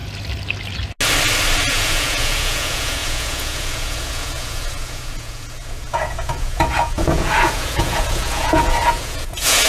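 Sizzling like food frying in hot oil, set going by a hard cut about half a second in. It is a steady hiss that slowly fades, with a few short higher tones near the end and then a louder surge of sizzle.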